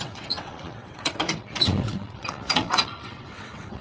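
Irregular clicks and knocks, a dozen or so in quick succession, loudest about two and three seconds in.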